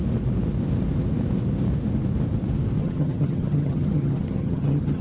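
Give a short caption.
Cabin noise of a Boeing 737 jet airliner on its takeoff roll: the engines at takeoff power and the runway make a steady, deep rumble, heard from inside the cabin.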